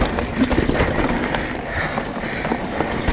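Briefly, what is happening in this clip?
Mountain bike riding fast down a rocky dirt trail: a steady low rumble of tyres over dirt and stone, broken by many sharp clacks and rattles as the bike hits rocks.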